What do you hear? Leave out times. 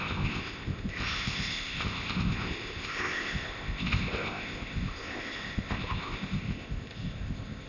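Sea kayak paddling: paddle blades dipping and splashing.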